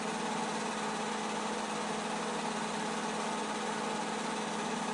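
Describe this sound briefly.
Home-movie film projector running: a steady motor hum that never changes in level or pitch.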